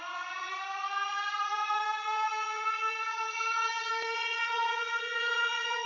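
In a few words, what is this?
siren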